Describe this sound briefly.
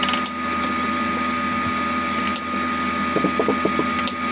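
A steady hum, with a few sharp taps and clinks as eggs and other ingredients go into an empty stand blender jar and its lid is handled; the blender itself is not running.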